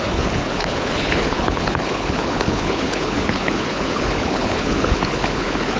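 Heavy rain falling on a river's surface: a steady hiss with many scattered sharp taps of nearby drops.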